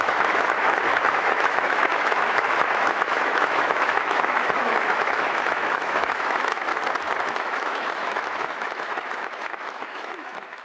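Audience applauding, a steady crowd of clapping that fades away near the end.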